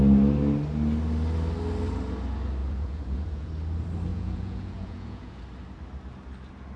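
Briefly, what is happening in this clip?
A motor vehicle engine running close by.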